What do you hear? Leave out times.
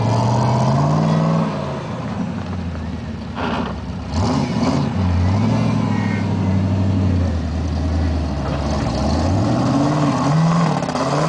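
V8 engine of a modified off-road Jeep revving hard in repeated bursts of throttle, its pitch rising and falling as it crawls and climbs a loose dirt mound.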